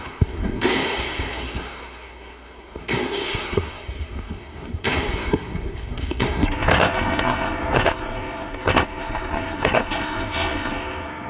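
Airsoft gunfire echoing around a large warehouse hall: three bangs with long ringing tails about two seconds apart, then a run of sharper double cracks about once a second.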